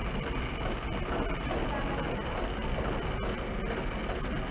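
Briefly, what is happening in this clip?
Servo-driven horizontal flow wrapper running: a steady mechanical clatter of feed and sealing mechanisms, with a few faint clicks here and there.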